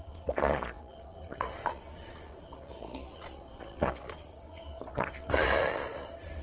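A person gulping a drink from a glass jar, several swallows about a second apart, then a longer breathy burst of noise about five and a half seconds in.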